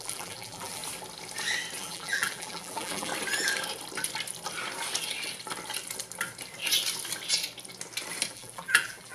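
Wooden spoon stirring a thick curry in an aluminium pot: faint wet squelches and slops with a few light knocks, the sharpest about nine seconds in.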